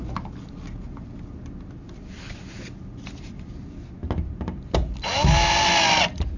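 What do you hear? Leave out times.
Electric drill-driver running in about five short bursts, each spinning up and winding down, as it drives the GFCI outlet's mounting screws into the electrical box. Small clicks and handling noise fall between the bursts.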